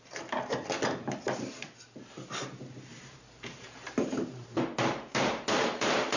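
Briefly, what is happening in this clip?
Wooden knocks and scraping as hand clamps are loosened and a wooden workpiece is lifted off a CNC router's wooden bed.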